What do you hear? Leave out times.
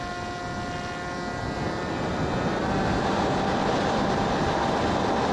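A few clicks.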